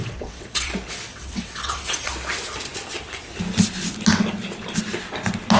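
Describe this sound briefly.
Close-up chewing and mouth sounds of a man eating tacos.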